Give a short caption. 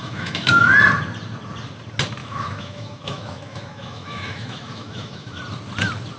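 Birds calling faintly.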